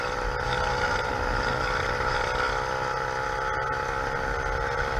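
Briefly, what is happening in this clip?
Small YD100 two-stroke engine on a motorized bicycle running at a steady speed.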